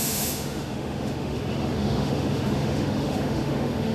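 A train engine at a station runs with a steady low hum. A short hiss of air at the very start gives way to it, with voices underneath.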